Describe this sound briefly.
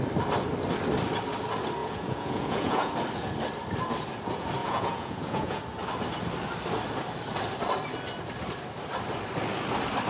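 Old street tram passing close by: its steel wheels clatter and knock over the rails, with the running noise carrying some faint steady high tones.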